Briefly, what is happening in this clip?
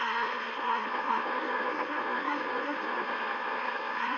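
International Harvester Dresser TD15C crawler dozer running while it pushes soil with its blade: a steady engine and machinery noise.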